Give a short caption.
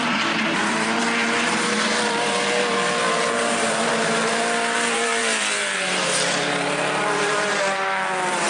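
A pack of IMCA Sport Compact race cars' four-cylinder engines running hard at racing speed, their engine notes overlapping.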